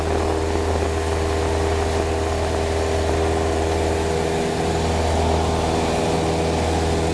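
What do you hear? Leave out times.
Light single-engine propeller plane's piston engine heard from inside the cockpit.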